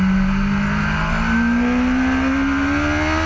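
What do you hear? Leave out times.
BMW S1000RR's inline-four engine with an Akrapovic exhaust running hard.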